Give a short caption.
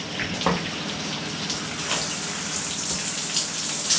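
Water dripping at irregular intervals over a steady low hum in a small tiled room.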